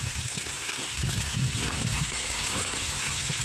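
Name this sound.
hose water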